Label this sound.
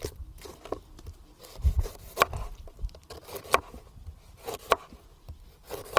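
knocks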